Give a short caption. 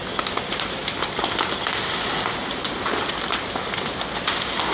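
A large building fire crackling steadily, with frequent sharp pops and snaps of burning timber.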